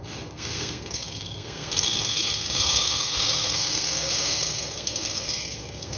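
Roasted whole black urad dal poured into a stainless steel mixer-grinder jar: a steady hissing rattle of dry grains falling onto the metal. It builds about half a second in, is fullest from about halfway, and tails off just before the end.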